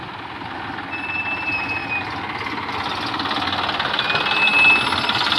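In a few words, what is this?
tractor engine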